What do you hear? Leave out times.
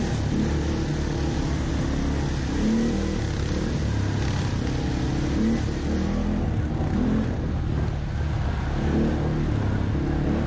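ATV (quad bike) engine running close by at trail speed, its note wavering a little as the throttle changes, with a rushing noise over it the whole time.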